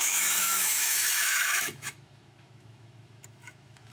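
Angle grinder's disc grinding against a steel chainsaw guide bar, deburring the edge of a freshly drilled oiler hole; the grinding cuts off about two seconds in.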